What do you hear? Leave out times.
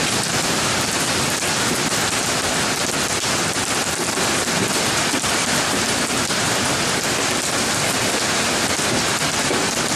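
Steady rain falling on a wet concrete driveway and puddles.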